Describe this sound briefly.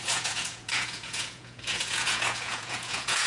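Packaging rustling and crinkling as things are handled and pulled out of a cardboard shipping box, in a run of short bursts.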